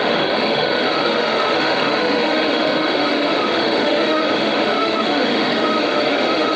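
Loud, steady wall of harsh noise with faint thin whistling tones riding above it, unchanging throughout.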